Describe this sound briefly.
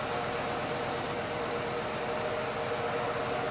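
Ship's diesel generator sets, inline seven-cylinder engines, running steadily in the engine room. They make a loud, unbroken machinery din with a constant high whine over it.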